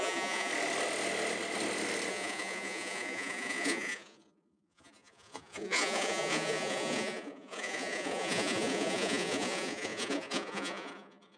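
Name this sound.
reciprocating saw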